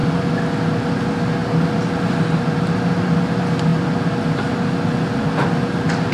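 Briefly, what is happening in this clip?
Steady hum of kitchen appliances and ventilation.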